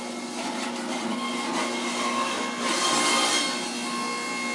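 Electric juicer running, its motor giving a steady hum and whine as it shreds leafy greens pushed into the chute. The grinding comes in rough surges, loudest about three seconds in.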